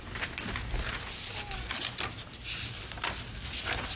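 Sheets of paper rustling and crinkling in irregular short bursts as they are handled and leafed through.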